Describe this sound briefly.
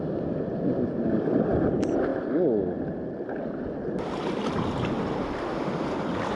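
Seawater surging and sloshing through a rocky tide pool around a wader's legs, with wind noise on the microphone.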